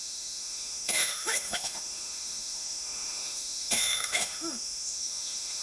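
A person coughs twice, about three seconds apart, over a steady high-pitched drone of insects.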